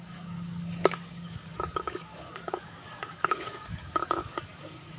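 Scattered clicks and rustles of handling as a caught eel is taken off the hook and put into a bucket, with one sharp click about a second in. A steady high insect drone runs behind.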